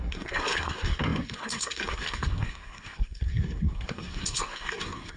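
A hooked fish thrashing at the surface beside a wooden boat as it is hauled in on a handline: several sharp splashes and knocks against the hull over a low watery rumble.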